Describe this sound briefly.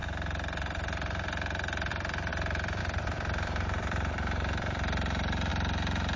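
Six-horsepower single-cylinder air-cooled diesel engine on a Sears garden tractor running steadily while plowing snow.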